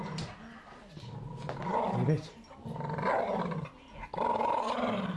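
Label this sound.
dog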